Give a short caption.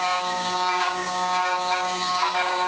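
CNC router spindle running steadily with a high, multi-toned whine while its cutter carves stepped layers into the workpiece, over a constant cutting hiss.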